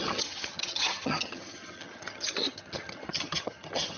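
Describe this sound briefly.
Close-miked eating sounds: chewing with wet smacks and irregular small clicks as meat and skin are torn off a braised sheep head with gloved hands.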